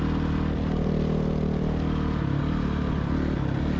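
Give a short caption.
Dirt bike engine being ridden, its pitch rising and falling with the throttle.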